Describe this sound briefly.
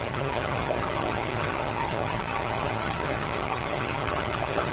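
Shallow forest stream flowing over rocks, a steady, unbroken trickle and rush of water.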